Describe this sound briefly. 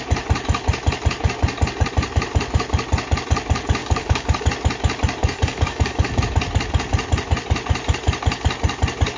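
1932 Lister D type single-cylinder stationary engine running with a steady, even beat of firing strokes, under load from belt-driving three water pumps.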